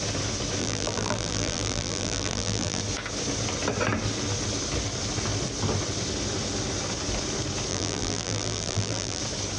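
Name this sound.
hiss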